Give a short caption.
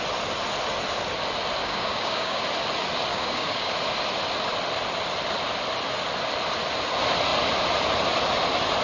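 Floodwater rushing down a river in spate, running bank to bank.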